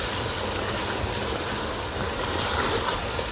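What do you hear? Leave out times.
Chicken and onion-tomato masala sizzling as it fries on high heat in an aluminium pot, stirred with a spoon in slow strokes.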